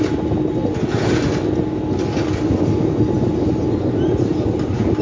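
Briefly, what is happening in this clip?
Industrial sewing machine running with a steady motor hum while stitching a gusset around a triangular bag panel.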